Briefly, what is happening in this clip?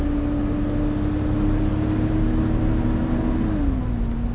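Volvo B7TL bus's engine cooling fan whining with the vacuum-cleaner-like 'hoovering' sound, over the low rumble of the running bus, heard from inside the upper deck.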